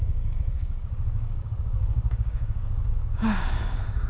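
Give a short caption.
Steady low rumble of a motorcycle being ridden, engine and road noise together.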